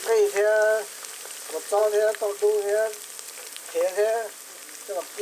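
Lemongrass, garlic and chilies sizzling in hot oil in a pot, a steady hiss with a person's voice coming in short bursts over it.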